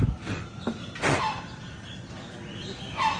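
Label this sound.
bird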